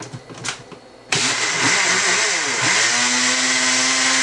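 A few light clicks as the blender jar is handled, then a countertop blender switches on abruptly about a second in and runs, blending the fruit juice in its jar. Its pitch dips briefly as the contents churn, then holds steady.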